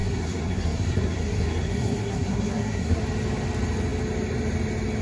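A heavy engine running steadily at a constant speed, with a steady low hum.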